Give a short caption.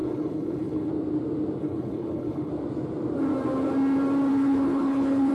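Renfe series 450 double-deck electric commuter train running, heard inside the car at the door: a steady rumble with a humming tone.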